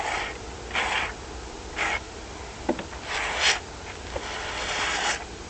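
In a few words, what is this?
scraping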